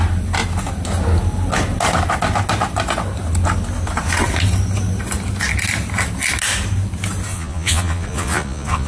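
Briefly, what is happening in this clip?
Small plastic toy pieces and packaging being handled.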